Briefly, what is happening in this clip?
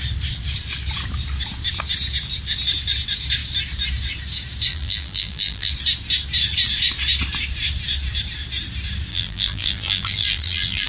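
Frogs calling in fast pulsing trains of high notes that swell and fade several times, over a faint low rumble, with a few sharp clicks.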